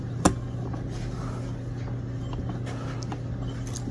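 Pliers working a chainsaw's clutch tight on its shaft: one sharp metal click about half a second in, then a few faint ticks, over a steady low hum.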